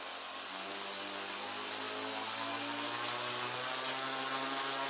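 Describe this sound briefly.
1000KV brushless motor spinning a 10-inch propeller under radio throttle control.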